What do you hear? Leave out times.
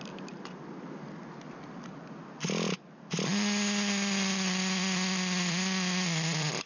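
Traxxas TRX 3.3 two-stroke nitro engine of an RC car running.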